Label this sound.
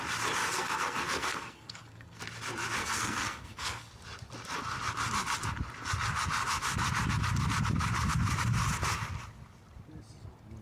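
gold panning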